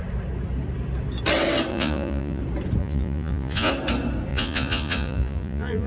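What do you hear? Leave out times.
A long-handled socket wrench being worked on the steel bolts of a tower-crane mast.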